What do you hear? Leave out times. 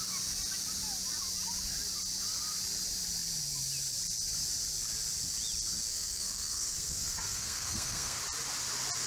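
Steady high-pitched buzzing of insects in the beach trees, with a few short bird chirps.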